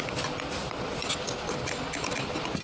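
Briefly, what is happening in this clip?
Metal parts of a cycloid reducer being handled.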